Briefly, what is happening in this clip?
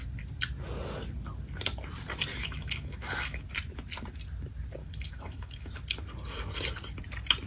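Close-up chewing and biting of a meal of macaroni and cheese and breaded fried chicken: many small wet mouth clicks and crunches. A steady low hum sits underneath.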